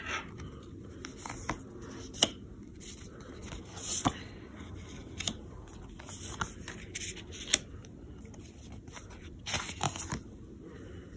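Tarot cards being dealt face down onto a cloth-covered table: soft slides and light taps of card stock, one every second or two.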